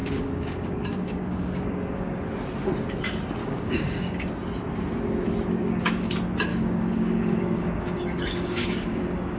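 A pizza cutter's wheel rolling screen spline into the channel of a window-screen frame: scattered light clicks and scrapes, over a steady low hum.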